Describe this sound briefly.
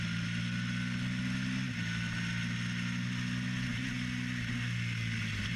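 Suzuki SV650 race bike's V-twin engine under hard riding, heard onboard.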